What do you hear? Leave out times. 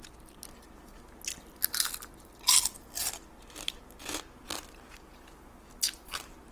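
A person chewing and biting crunchy food close to the microphone.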